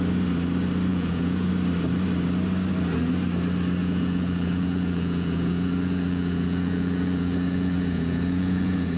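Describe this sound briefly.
Caterpillar 330C LN excavator's diesel engine running at working speed, a loud, steady drone whose pitch wavers a little as the hydraulics take load while the bucket digs.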